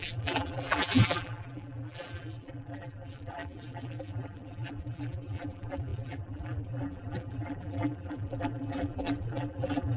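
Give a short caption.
Locking pliers turning a washbasin faucet's fixing nut, metal grating and scraping on the threads in irregular bursts.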